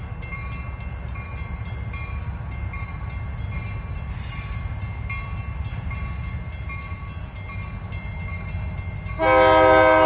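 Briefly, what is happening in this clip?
EMD SW1200 switcher locomotive's diesel engine running with a steady low rumble.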